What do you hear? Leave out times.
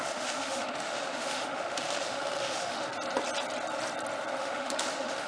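Caponata vegetables cooking in a frying pan with a steady hiss while being stirred with a wooden spatula, with a couple of light knocks of the spatula against the pan.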